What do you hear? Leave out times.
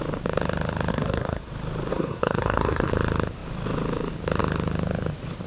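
Domestic cat purring close up, in steady waves that rise and fall with each breath in and out.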